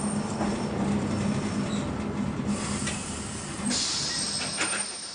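Nagasaki Electric Tramway 1800-series tram pulling away from a stop, heard from the driver's cab: a steady traction-motor hum over the rumble of steel wheels on the rails, with a brief high-pitched noise about four seconds in and a few clicks just after.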